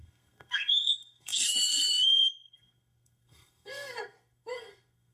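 A toddler squealing: a rising high-pitched squeal about half a second in, then a louder, very high squeal held for about a second. Two shorter, lower excited vocal sounds follow near the end.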